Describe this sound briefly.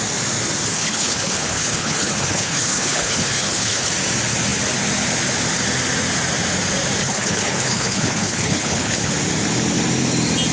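Heavy rain pouring onto a flooded street while motorcycles and cars drive through the standing water.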